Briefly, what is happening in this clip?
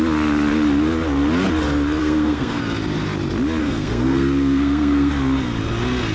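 KTM motocross bike's engine being ridden hard, its revs rising and falling over and over as the throttle is opened and shut, heard close from an on-bike camera.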